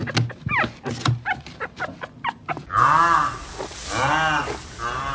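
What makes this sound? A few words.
puppy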